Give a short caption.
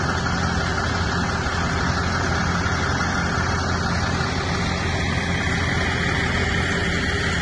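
Truck running at a steady speed, with a steady low engine and road drone that does not change.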